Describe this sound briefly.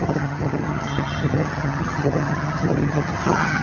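Road noise from a moving vehicle on a city street: a steady engine and tyre rumble with frequent knocks and rattles. Short high tones sound briefly a few times.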